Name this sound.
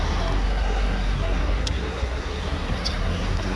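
traffic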